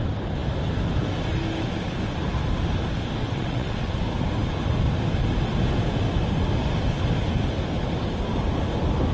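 A goods train hauled by two steam locomotives, an LNER J27 0-6-0 and a colliery tank engine, running steadily in the distance as a continuous rumble and hiss.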